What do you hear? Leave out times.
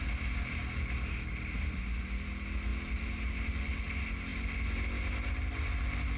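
KTM 990 Adventure's V-twin engine running at road speed, its pitch rising and falling several times with the throttle through the curves, over a heavy low wind rumble on the microphone.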